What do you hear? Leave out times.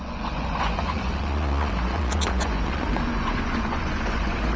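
A lifted Jeep 4x4's engine runs with a low, steady rumble as it crawls slowly over a rocky trail.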